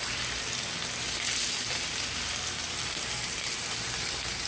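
Pork chops searing in a cast-iron skillet: a steady sizzle with a few faint crackles.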